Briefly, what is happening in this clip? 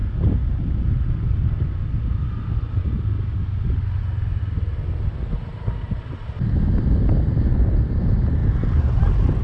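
Motorbike riding along a road.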